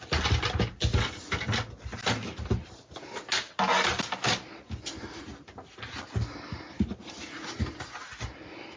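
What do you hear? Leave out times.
Cardstock being trimmed on a paper trimmer and handled on a tabletop: irregular rustling, sliding and scraping with light taps.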